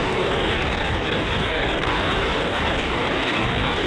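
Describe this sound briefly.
Ford Focus driving along a country road: loud, constant road and engine noise with no letup, overdriven on the recording.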